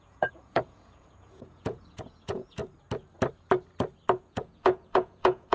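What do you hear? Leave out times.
Wooden pestle pounding curry-paste herbs (garlic, ginger, lemongrass) in a deep wooden mortar: a few single knocks.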